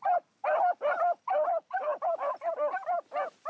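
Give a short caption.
Beagles baying on a rabbit's trail.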